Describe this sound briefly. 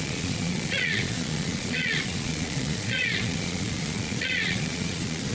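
Eastern gray squirrel barking.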